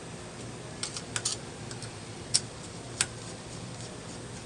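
Light metallic clicks and taps of a small hex key on 2.5 mm Allen screws as they are started by hand into an air rifle's valve housing: several irregular clicks, a quick cluster about a second in and single ones later, over a faint steady hum.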